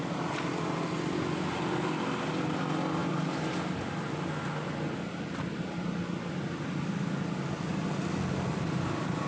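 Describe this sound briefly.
An engine running steadily, a low hum that grows slowly louder, with a few faint clicks.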